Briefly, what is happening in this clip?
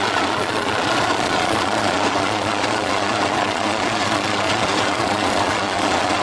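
MQ-8B Fire Scout unmanned helicopter's turboshaft engine and main rotor running steadily as it hovers and settles toward the deck to land. There is a constant low rotor hum under a broad turbine rush.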